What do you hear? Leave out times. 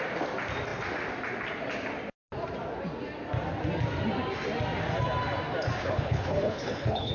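Noise of a volleyball match in a gym. Spectators and players shout and cheer over one another, and the ball repeatedly slaps off hands and thumps on the hardwood floor, all echoing in the large hall.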